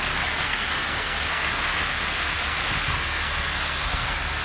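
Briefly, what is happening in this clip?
Steady splashing of fountain water pouring from spouts and jets into stone basins and channels, an even hiss with a low rumble beneath.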